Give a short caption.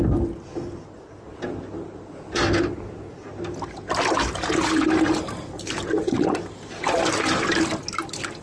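A new crucible being dunked and swirled in a bucket of runny calcium carbonate slurry: liquid sloshing and splashing in repeated bursts.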